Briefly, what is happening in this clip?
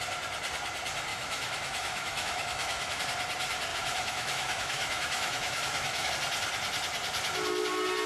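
A 12-inch gauge live-steam locomotive pulling loaded passenger cars, its rapid running beats and rail noise growing louder as it approaches.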